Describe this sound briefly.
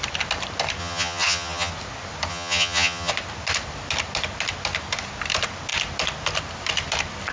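Typing on a computer keyboard: irregular keystroke clicks in short runs with brief pauses between them.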